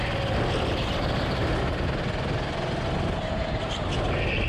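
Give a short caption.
Rental go-kart engine heard onboard at speed, its note climbing as the kart accelerates down the straight and dropping as it slows for the corners, over a steady rush of wind and road noise.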